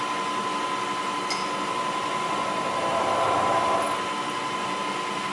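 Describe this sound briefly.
Vertical milling machine spindle running with a steady high whine while a center drill spot-drills a row of holes in steel.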